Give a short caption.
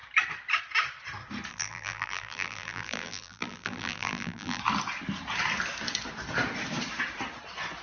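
A small black-and-white dog breathes hard and makes dog noises as it pushes a big rubber ball around a wooden floor. Many quick clicks and knocks from its paws and the ball run through the whole stretch.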